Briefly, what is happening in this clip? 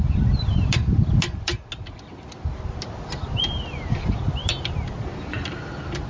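Socket ratchet on the crankshaft bolt of a 3.5L V6 being swung to turn the engine over by hand, giving sharp single metallic clicks at uneven intervals.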